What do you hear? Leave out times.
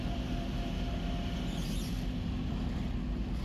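Steady road noise inside a moving car's cabin: tyre rumble on the road surface with a low engine hum, holding an even level.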